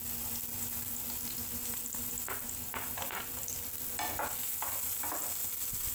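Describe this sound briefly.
Chopped red onion sautéing in hot oil and butter in a nonstick frying pan: a steady hissing sizzle.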